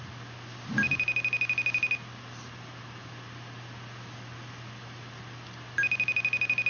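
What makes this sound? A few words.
ringtone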